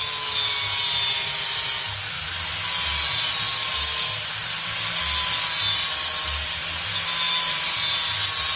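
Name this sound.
angle grinder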